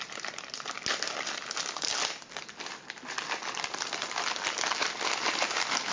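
Clear plastic MRE accessory-pack bag crinkling continuously with many sharp crackles as hands work it open and pull out the small paper and foil packets inside.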